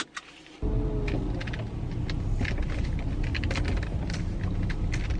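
Car engine started, heard from inside the cabin: a sharp click, then about a second in the engine catches with a brief falling whine and settles into a steady low running sound, with scattered light clicks over it.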